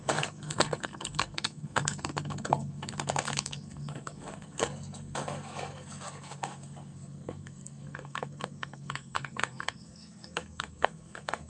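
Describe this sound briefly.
Plastic packaging crinkling and crackling as it is handled.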